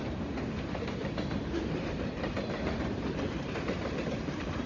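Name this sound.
freight train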